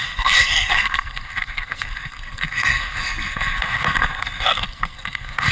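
A few faint, scattered knocks and clicks over low rustling noise, picked up by a GoPro action camera's microphone.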